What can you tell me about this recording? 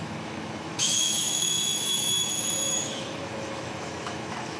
Sound effects > Vehicles
VEHCnst Street Construction Cement Mixer Truck Loud Whistle Usi Pro AB JackChildress RambleRecordings 002
This is the sound of a loud whistle from a cement mixer while it was pouring cement for a street repair. This was recorded in downtown Kansas City, Missouri in early September around 13:00h. This was recorded on a Sony PCM A-10. My mics are a pair of Uši Pros, mounted on a stereo bar in an AB configuration on a small tripod. The mics were placed in an open window facing the street where some road construction was happening. The audio was lightly processed in Logic Pro, The weather was in the low 20s celsius, dry, and clear.